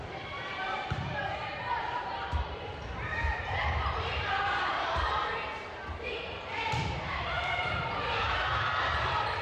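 Indoor volleyball rally on a hardwood gym court: thuds of the ball and players' feet, with a sharp hit about six and a half seconds in, under crowd chatter and shouts that swell twice, echoing in the large hall.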